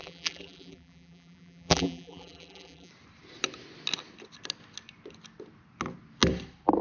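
Hammer tapping a punch to bend down the lock tab of a tab washer on a lathe gearbox shaft: a series of sharp metallic taps at uneven intervals. Near the end comes a heavier thump, the hammer bumping the camera.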